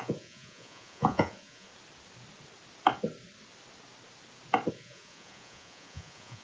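Computer mouse double-clicked four times, sharp click pairs about a second and a half apart, with a few softer low knocks near the end.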